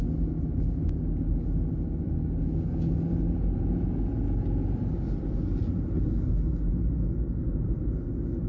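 Car driving along a country road, heard from inside the cabin: a steady low rumble of engine and tyres on the road surface.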